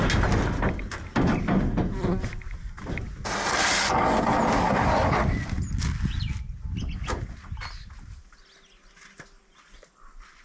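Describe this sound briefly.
Aluminum canoe being dragged off a wooden trailer deck.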